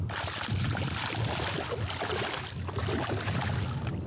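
Water splashing and lapping around a kayak, over a steady low rumble of wind on the microphone. The splashing sets in strongly about a third of a second in.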